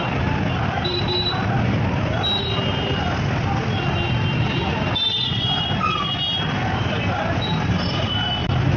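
Street traffic noise mixed with the indistinct voices of a crowd walking, with several short high horn toots.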